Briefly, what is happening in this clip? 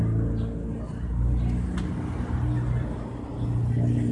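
A motor vehicle engine running.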